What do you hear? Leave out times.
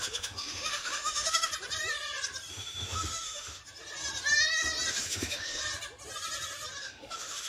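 Many goats bleating at once, one call after another.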